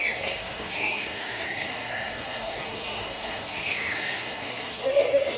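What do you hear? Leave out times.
Wild birds calling in a forest, many short chirps and whistles over a steady background hiss.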